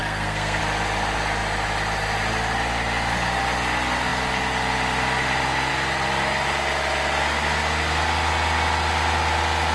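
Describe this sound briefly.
Engine of a Kubota-based tractor running steadily.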